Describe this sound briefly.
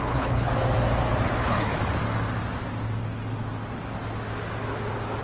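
Street traffic: a steady low engine hum from heavy trucks.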